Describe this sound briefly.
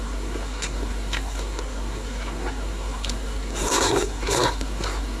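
A person eating Korean instant ramen noodles.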